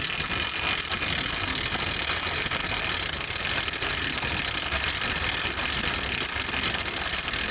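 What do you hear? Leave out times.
A bicycle being pedalled.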